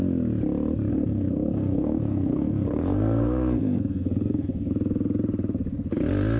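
Dirt bike engine heard from on board while being ridden, revving up and easing off several times as the throttle is opened and closed.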